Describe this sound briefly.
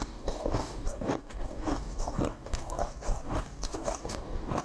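Close-miked crunching and chewing of shaved ice, with dense, irregular crackles as each mouthful is bitten and ground.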